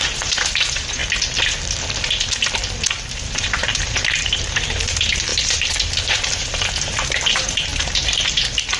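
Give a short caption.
An egg frying in hot oil in a wok.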